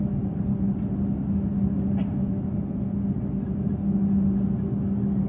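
Steady cabin drone inside an Airbus A350 on the ground, its Rolls-Royce Trent XWB engines running at low taxi power with a constant low hum. A brief high squeal falls in pitch right at the start.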